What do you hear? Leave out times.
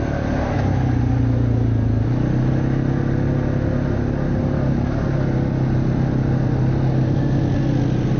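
An ATV engine running steadily while riding a dirt trail. Its note rises and falls a little with the throttle.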